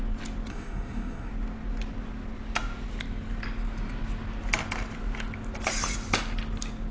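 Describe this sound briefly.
Small clicks and brief scrapes of a telescope tripod's leg-lock screws being tightened and its legs handled.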